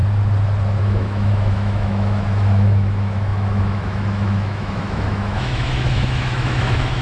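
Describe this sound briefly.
Motorboat engine running at a steady cruising speed with a low hum.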